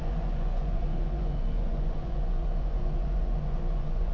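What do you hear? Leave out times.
Diesel engine running steadily at constant speed, a low even drone with a deep rumble.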